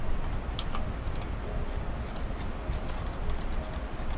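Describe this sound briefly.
Computer mouse clicks and keyboard key presses, scattered and irregular, over a steady low hum.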